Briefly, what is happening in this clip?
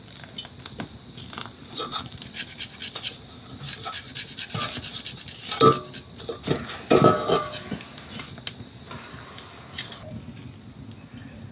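A knife scraping singed hair and char off trotters for kale pache, in short scratchy strokes with small clicks and knocks against the bone and the metal bowl.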